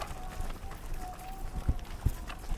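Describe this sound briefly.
Footsteps on a hard path, an irregular series of low thuds, with people's voices faint in the background.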